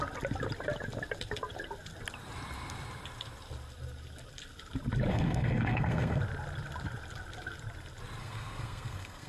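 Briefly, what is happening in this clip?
Scuba regulator breathing underwater.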